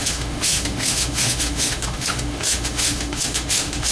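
Hand-pump spray bottle misting water onto a section of hair: a quick run of short, loud squirts, several a second, to wet the hair before cutting.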